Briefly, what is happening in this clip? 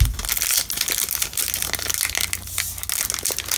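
Foil trading-card pack crinkling and being torn open by hand.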